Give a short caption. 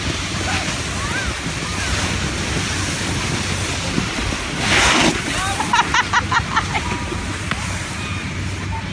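Snowboard sliding and scraping over packed snow, with wind on the microphone: a steady hiss broken by several louder rushing scrapes.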